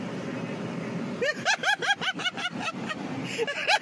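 Steady outdoor traffic hum, then about a second and a half in a person bursts into high-pitched laughter, a quick run of short rising-and-falling 'ha' sounds at about four a second.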